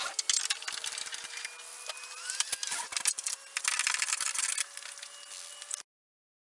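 Irregular rubbing, scraping and clicking of straps and hardware against the hull as an Ascend fishing kayak is tied down in a pickup truck bed. The sound cuts off suddenly about six seconds in.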